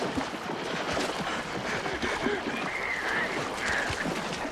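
Film sound of a large shark thrashing onto a boat's stern: a dense din of water splashing with many knocks and thuds, and a short cry rising and falling a couple of times near the middle.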